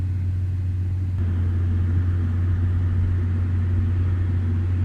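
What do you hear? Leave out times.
Steady low hum of a stationary Chichibu Railway 7800 series electric train's onboard equipment.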